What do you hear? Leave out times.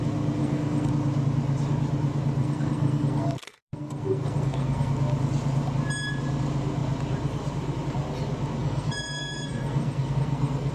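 Tour tram's engine running with a steady low drone as it carries riders through the cave.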